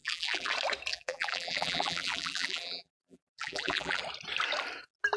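Water splashing and sloshing as a hand works in shallow creek water and rinses a glass bottle, in several bursts of about a second with short pauses between.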